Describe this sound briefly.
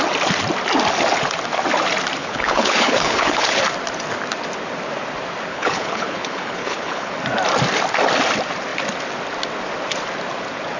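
Shallow river running steadily over stones.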